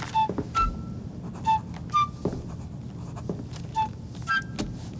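Short, separate flute notes from a film score, spaced about half a second to a second apart, over faint scratching of a pen on paper.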